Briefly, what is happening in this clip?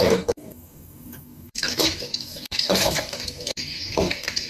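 A wok knocking and clinking on a gas burner.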